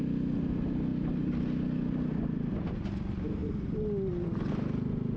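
A 1970 Honda SS50's small 49 cc single-cylinder engine running steadily at cruising speed while under way, over low wind noise. Two short knocks, about three seconds and nearly five seconds in, as the bike rides over broken, potholed pavement.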